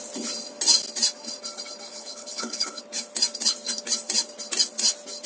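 Metal spatula stirring and scraping whole spices around a metal karahi, with irregular clinks and scrapes against the pan as the spices roast on low heat.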